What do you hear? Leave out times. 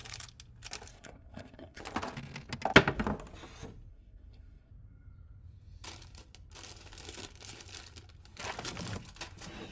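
Objects being handled inside a refrigerator: a run of knocks, clinks and crinkling rustles.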